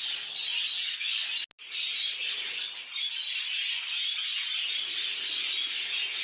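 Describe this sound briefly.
A large flock of English budgerigars chattering all at once in a dense, steady din.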